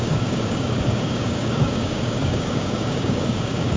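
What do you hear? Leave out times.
Heavy rain on a car's roof and windshield, heard from inside the car: a steady rushing noise with small irregular peaks.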